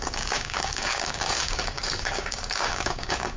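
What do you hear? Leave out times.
Foil wrapper of a 2020-21 O-Pee-Chee Platinum hockey card pack crinkling and tearing as it is opened by hand.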